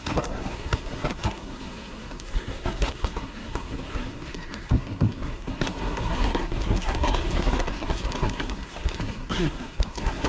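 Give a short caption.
Canyon Torque Mullet CF8 full-suspension mountain bike riding down a freeride trail. Its tyres rumble steadily over dirt and rocks, with frequent sharp rattles and knocks from the bike over bumps.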